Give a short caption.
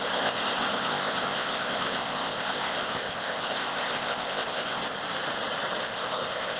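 Rows of ornamental fountain jets splashing into a shallow pool.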